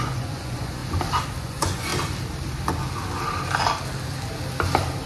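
A spoon stirring grated carrot and sugar in a pan, with scattered scrapes and clinks against the pan over a steady low hum.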